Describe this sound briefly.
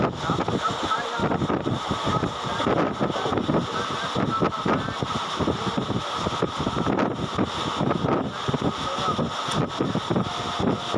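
Wind buffeting the microphone over the steady rush of an Indian Railways express train running at high speed, about 110 km/h, heard from an open coach door.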